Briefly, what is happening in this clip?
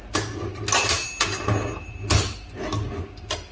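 Margin sliders on the carriage of an Olivetti Lettera 22 portable typewriter being moved and set.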